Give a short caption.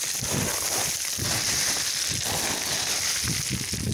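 Hiking boots crunching and sliding down loose stone scree.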